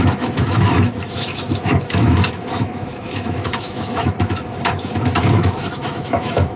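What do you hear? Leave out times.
Hands working a wet fencing mask in a stainless-steel sink of water to take its strap off: irregular knocks, clicks and small sloshes.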